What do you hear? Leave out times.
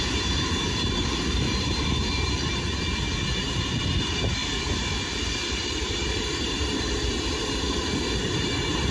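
Antonov An-124-100's four D-18T turbofan engines running at taxi power: a steady jet whine of several high tones over a low rumble.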